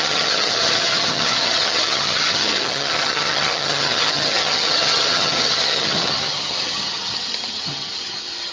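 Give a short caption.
2008 Ford Edge's 3.5-litre V6 fires up and idles.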